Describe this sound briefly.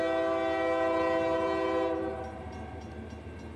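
Union Pacific freight locomotive's multi-note air horn sounding the grade-crossing signal: two long blasts, a short one.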